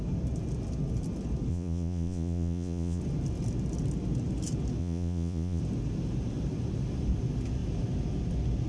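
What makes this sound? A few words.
airliner cabin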